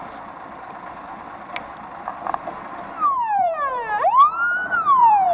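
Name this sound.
siren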